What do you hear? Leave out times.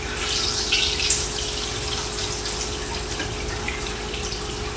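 Taco shell (tortilla) frying in a skillet of oil.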